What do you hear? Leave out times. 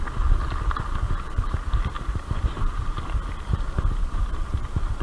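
Mountain bike rolling over a rough dirt track, with a steady run of irregular low knocks and rattles from the bumps.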